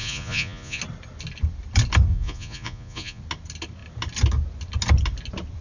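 Keys jangling on the ignition key ring of a 1971 VW Beetle as the key is turned, with a run of sharp clicks from the switches on the steering column and a few louder knocks, about two seconds in and again near the end.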